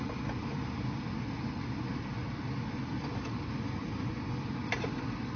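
Steady low hum of a kitchen fan running, with a few light clicks of a fork and spatula against a metal baking sheet as breaded pork chops are turned.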